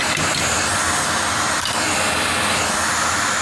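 Steady airy hiss of fan or blowing-air noise at a board-repair bench, with three quick sharp clicks in the first second and a double click about two seconds in.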